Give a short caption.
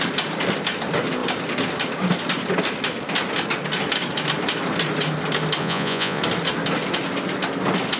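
Cabin noise of an RVZ-6M2 tram running along the line: steady rattling and clattering of the old car body and wheels on the rails, with a low hum underneath.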